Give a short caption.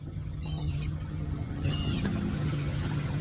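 Kitten mewing.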